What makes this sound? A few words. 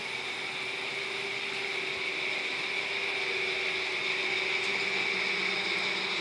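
ventilation fan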